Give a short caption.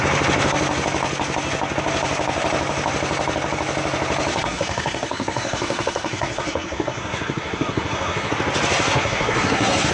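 Engine-driven mobile circular sawmill running, its large circular blade ripping a waru log lengthwise into boards. A steady engine drone with a rapid pulsing beat grows louder several times as the blade bites into the wood.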